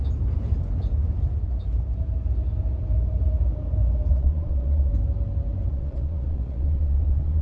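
Cabin noise of a moving rear-engined Mercedes-Benz O500R 1836 coach: a steady low rumble of engine and road, with a faint whine that slowly drops in pitch. A few light rattles near the end.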